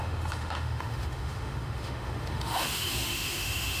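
Plastic toy concrete mixer truck being handled: a few light clicks, then about three-quarters of the way through a high, steady whir starts and holds, drifting slightly down in pitch, like a small toy mechanism spinning.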